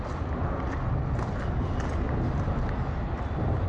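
Steady low outdoor rumble with a few light, irregular footstep-like clicks as someone walks with the phone.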